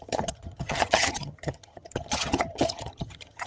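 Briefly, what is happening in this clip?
A cardboard trading-card box of 2016 Panini Donruss Soccer being unwrapped and opened: crinkling, tearing wrapper and rustling cardboard. Foil card packs crackle as they are pulled out and handled, a dense run of quick crackles and clicks.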